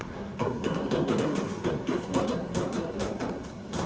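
Inside an elevator car: a sharp click, then a run of irregular knocks and rattles for about three seconds over a steady low hum.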